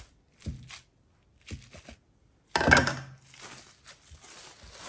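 Plastic cling wrap crinkling and rustling as a ball of dough is cut and handled through it, in a few short bursts, the loudest about three seconds in.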